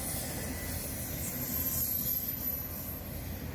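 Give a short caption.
Double-stack intermodal freight train passing at speed: steady rumble and rattle of wheels on the rails.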